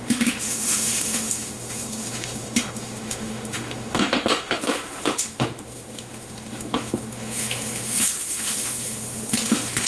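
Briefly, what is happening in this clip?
Popcorn kernels popping in hot oil inside a covered pot with a glass lid, as scattered sharp pops over a steady sizzle: the early stage of popping, just a few kernels going at a time.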